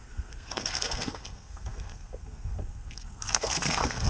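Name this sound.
fish splashing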